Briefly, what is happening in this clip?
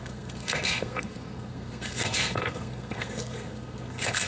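Knife cutting green onions on a wooden cutting board.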